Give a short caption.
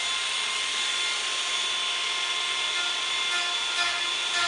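Angle grinder with a carving or abrasive disc running steadily and grinding into oak, a high motor whine over a rasping hiss.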